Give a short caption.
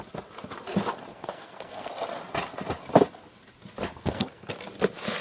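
Cardboard Lego set boxes being handled and set down on a wooden table: irregular knocks and scrapes with rustling between them.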